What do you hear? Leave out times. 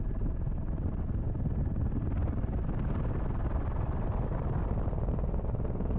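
Helicopter rotor and turbine running steadily in flight, a loud continuous drone with a thin steady high whine, heard from the open side door with wind noise.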